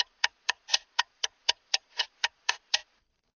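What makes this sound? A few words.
ticking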